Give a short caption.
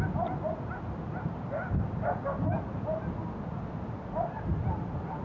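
Dogs barking and yelping over and over.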